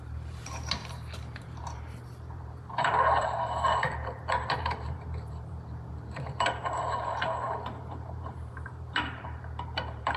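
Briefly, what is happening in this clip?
Steel blower drive shaft on a Detroit Diesel 8V92TA being shaken and turned to start its spline into the blower drive: irregular metallic clicks and clinks.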